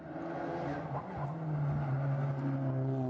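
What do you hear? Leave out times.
Competition car engines driven hard uphill, one car after another: each engine climbs in pitch through the revs, drops at the gear changes and climbs again.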